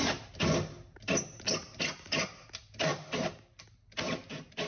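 Cordless drill turning a thread tap into an aluminum tube in short pulses, the motor starting and stopping about twice a second as the tap is eased in and backed out so it doesn't bind and break.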